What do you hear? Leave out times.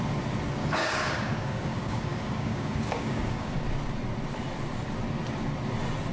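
A chef's knife slicing raw tautog fillet on a cutting board over a steady low hum.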